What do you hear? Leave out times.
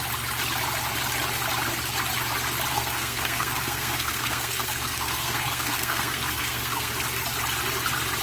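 Water pouring from a pipe outlet into a koi pond, splashing steadily onto the surface.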